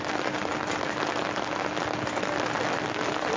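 Rain pattering steadily, with many sharp drop ticks, over a faint steady hum.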